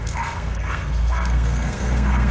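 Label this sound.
dog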